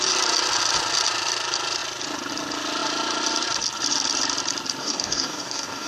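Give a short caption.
Off-road motorcycle engine running under way, its revs rising and falling with throttle changes.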